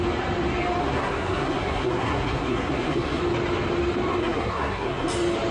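Railway station background noise: a steady low rumble with a constant mid-pitched hum.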